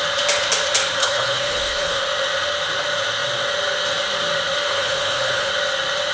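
Electric coffee grinder running steadily as it grinds beans, a constant motor whir with a few quick clicks about half a second to a second in.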